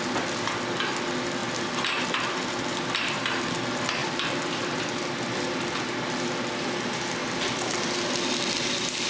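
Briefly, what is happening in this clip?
Diedrich coffee roaster running with a steady motor and blower hum.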